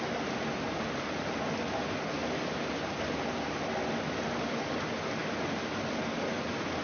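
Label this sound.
rain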